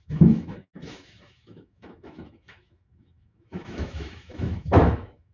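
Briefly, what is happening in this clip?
Large styrofoam packing shell being pulled off a plastic-wrapped bust and carried aside. Scraping and rustling, broken by knocks, with two louder thumps.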